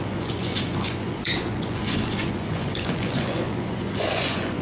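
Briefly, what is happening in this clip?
Hand-eating sounds: fingers mashing and mixing rice with pork curry on a steel plate.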